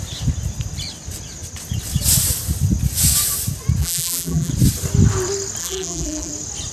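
Footsteps and phone handling noise while walking on a concrete rooftop, with a few brief rustles. Faint wavering calls in the background from about four and a half seconds in.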